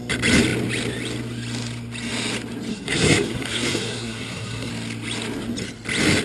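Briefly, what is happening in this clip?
Radio-controlled drift cars sliding around on painted concrete, their motors whining and tyres scrubbing.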